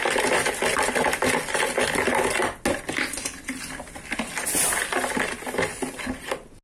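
Metal spoon stirring milk in a plastic bowl, scraping and clicking quickly against the bowl's sides and bottom. It gets quieter after about three seconds and stops abruptly near the end.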